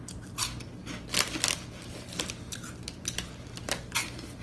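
White cheddar popcorn puffs crunching as they are chewed, with the plastic snack bag crinkling, heard as a dozen or so short, sharp crackles at uneven intervals, loudest about a second in and again around three and a half seconds in.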